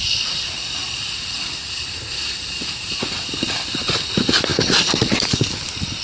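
A horse's hooves striking packed dirt as it trots up close: a quick run of hoofbeats, loudest a little past the middle.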